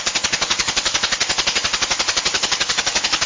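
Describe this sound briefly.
Small model steam engine running on compressed air from an air blow gun, its exhaust puffing in a rapid, even stream of pulses.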